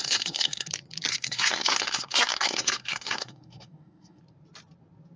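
A baseball card pack wrapper being torn open and crinkled: a dense run of tearing and crackling for about three and a half seconds, then only a few faint ticks.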